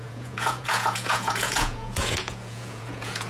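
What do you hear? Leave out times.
Stiff paper being handled: short clusters of crisp clicks and rustles, over a steady low hum.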